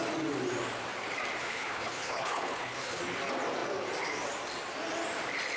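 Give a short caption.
Electric radio-controlled stock-class touring cars racing, their motors whining up and down in pitch as they speed up and slow down through the corners.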